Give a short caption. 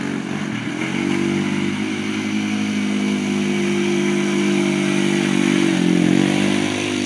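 Polaris Sportsman 90 youth ATV's engine running as it is ridden around, its pitch rising and falling again and again with the throttle.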